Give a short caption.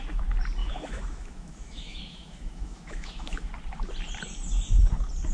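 Paddling a stand-up paddleboard: water splashing and sloshing around the board, with a low wind rumble on the microphone.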